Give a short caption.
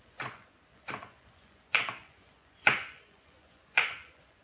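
Kitchen knife chopping tempeh on a wooden cutting board.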